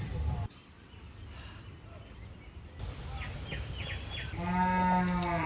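A cow mooing once, about four and a half seconds in: one long call that drops in pitch at its end, with birds chirping just before it.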